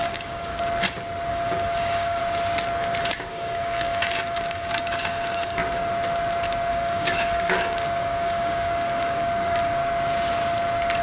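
A few light metallic clicks of a bicycle chain being handled and held for measuring, over a steady background whine.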